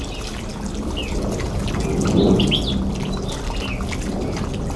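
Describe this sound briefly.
Bulbuls giving short, scattered chirping calls, over a steady low rush of water.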